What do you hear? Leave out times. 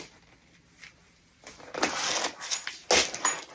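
Small objects being handled on a worktable.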